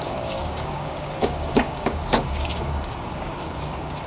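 A few quick, light knocks and clicks from the serpentine belt being worked off the alternator pulley on a Toyota 2AZ-FE engine, four of them bunched between about one and a half and two and a half seconds in.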